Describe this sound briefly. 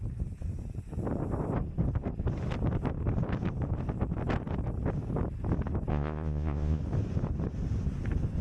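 Wind buffeting the microphone of a camera on a mountain bike rider descending dry dirt singletrack, with a constant rumble of knobby tyres over rough ground and frequent short rattles and knocks from the bike.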